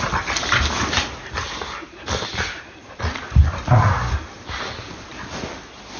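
Two dogs play-wrestling on a beanbag, vocalising and scuffling in irregular bursts, loudest about three and a half seconds in.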